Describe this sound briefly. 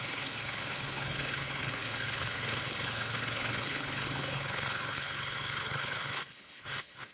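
Mamod SP5 twin-cylinder model steam engine running steadily with its flywheel spinning.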